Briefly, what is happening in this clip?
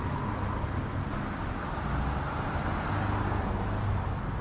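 Road traffic passing close by on a city street.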